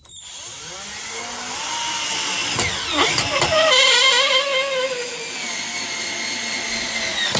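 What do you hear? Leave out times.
Cordless drill-driver driving screws through a pine shelf board into the OSB wall, in two long runs with a short break between them. The motor whine wavers and sags in pitch as the screws bite.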